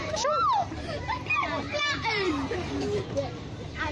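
Young children's voices squealing and calling out in play, with a high rising-and-falling squeal about half a second in.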